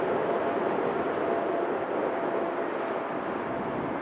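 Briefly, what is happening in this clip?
Boeing C-17A Globemaster III's four Pratt & Whitney F117 turbofan engines at approach power on short final to land.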